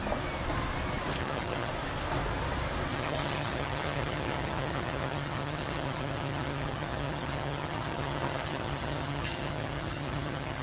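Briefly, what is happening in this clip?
Heavy diesel earthmoving machinery, a wheel loader and dump trucks, running steadily with a low engine rumble.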